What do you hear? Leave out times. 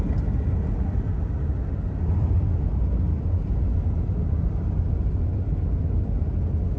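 Car driving along a highway, heard from inside the cabin.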